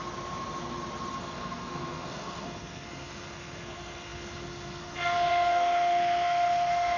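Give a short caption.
CIMTECH linear ATC CNC router spindle spinning up with a rising whine.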